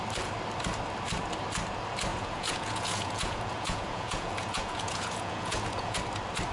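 Chef's knife chopping green onions on a plastic cutting board: an even run of knife taps, about two a second, over a steady background hum.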